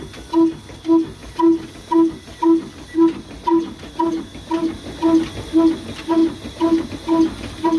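Old Ruston Hornby stationary diesel engine running steadily, its exhaust beating at an even pace of about two strokes a second, each beat a short ringing pop, over a steady hiss and light mechanical clicking.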